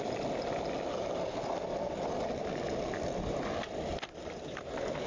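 Skateboard wheels rolling over rough asphalt with a steady grinding rumble. It dips briefly about four seconds in, with a few sharp clacks.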